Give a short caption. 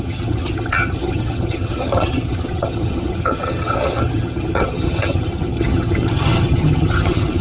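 Spoon stirring thick vegetable curry gravy in a handi pot, with soft scraping and a few sharp taps of the spoon on the pot, over a low steady hum.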